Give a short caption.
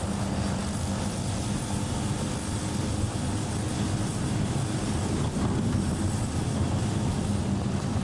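Riding lawnmower engine running flat out, with steady engine drone and tyre rumble on a gravel road.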